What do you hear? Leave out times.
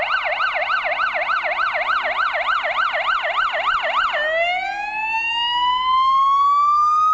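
Siren of a Mercedes Sprinter fire-rescue vehicle responding to an emergency call.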